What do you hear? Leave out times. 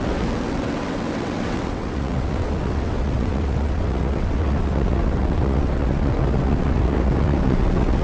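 Roar of the Ares I-X's solid rocket motor during the climb after liftoff, a steady rushing rumble.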